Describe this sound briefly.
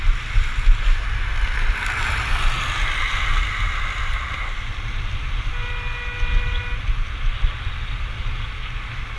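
Wind buffeting the microphone of a moving action camera, a constant fluttering rumble over steady road hiss.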